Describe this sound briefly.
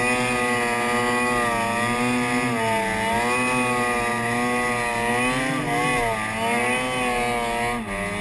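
Snowmobile engine running hard with its pitch rising and falling as the throttle is worked.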